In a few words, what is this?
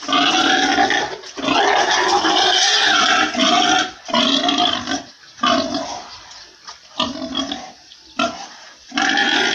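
pig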